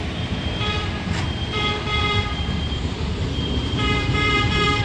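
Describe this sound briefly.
Diesel engines of maintenance-of-way track machines rumbling as they approach along the rails, with an engine drone that rises and falls.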